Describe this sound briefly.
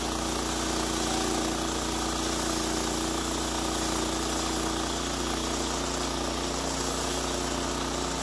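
Woodland Mills HM126 bandsaw mill's 14 hp gas engine running steadily as the mill head is pushed along a Douglas fir log, the band blade cutting through it.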